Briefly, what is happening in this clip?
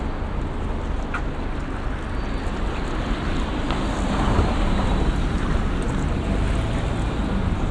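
Street ambience.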